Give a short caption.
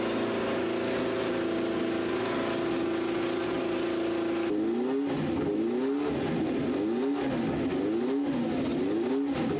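Porsche 908/3's flat-eight racing engine held at a steady raised idle.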